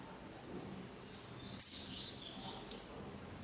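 A double-collared seedeater (coleiro) gives one short, high-pitched note about one and a half seconds in, sharp at the start and fading within half a second, over a faint low hum.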